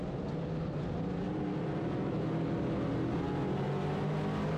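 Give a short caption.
Small-block 358 V8 of a dirt modified race car running hard on track, heard from inside the cockpit.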